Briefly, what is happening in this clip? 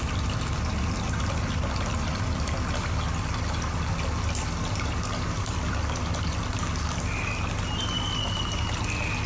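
Water trickling steadily into a goldfish pond, with a steady low hum underneath.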